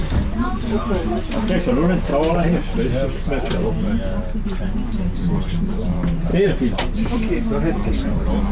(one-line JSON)
{"date": "2011-07-08 17:05:00", "description": "Postauto nach Wyler im lötschental zum Umsteigen in die Seilbahn. es wird immer Rucksackiger und Bergschuhiger", "latitude": "46.38", "longitude": "7.75", "timezone": "Europe/Zurich"}